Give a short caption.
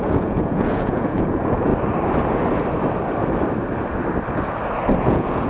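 Wind buffeting the microphone: a steady, loud rushing noise.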